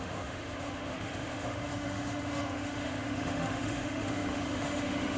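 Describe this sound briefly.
Narrow-gauge diesel locomotive's engine running as it moves slowly, growing steadily louder as it approaches and passes close by. It has a steady low hum.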